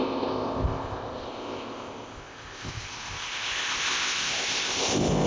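Small waves breaking and washing over a shingle beach, with wind buffeting the microphone. The surf dips about two seconds in and builds again toward the end, with a brighter hiss of water running over the stones.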